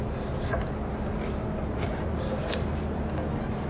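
Shun Premier nakiri knife slicing through a cucumber, with a few faint ticks as the blade meets the wooden cutting board.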